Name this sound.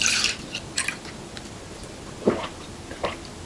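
drinking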